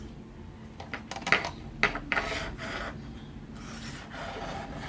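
Soldering iron scraping and rubbing against lumps of rosin flux in a metal tin, with a quick run of sharp clicks and scrapes in the middle, then a softer, longer scrape near the end.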